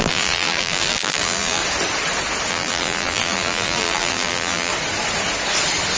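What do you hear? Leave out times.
Steady rain falling, an even hiss throughout.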